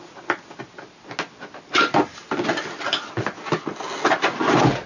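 Cardboard box being opened by hand: scattered light taps and clicks, a couple of sharper knocks about two seconds in, then cardboard rustling and scraping as the lid is slid off.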